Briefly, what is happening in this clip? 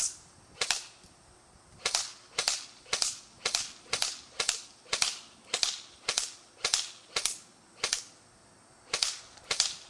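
Echo 1 M4A1 airsoft electric rifle firing on semi-auto.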